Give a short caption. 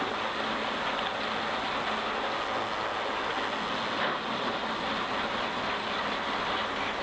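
Stock race car's V8 engine, tyres and wind heard from inside the cockpit: a loud, steady wash of noise as the car runs down onto pit road.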